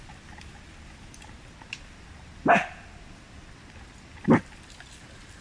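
A dog barks twice, just under two seconds apart; the first bark is louder.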